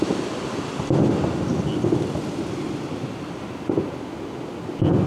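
Aerial firework shells bursting: about five sharp booms, each with a rolling echo, the loudest about a second in and near the end.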